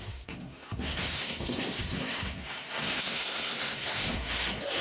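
Polystyrene foam packing pieces rubbing and scraping against each other and the cardboard box as they are lifted out, loudest from about three seconds in.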